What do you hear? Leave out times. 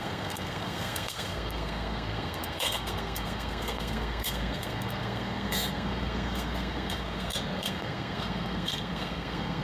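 Twig fire in a Bushbuddy wood-burning stove crackling, with scattered sharp pops and snaps.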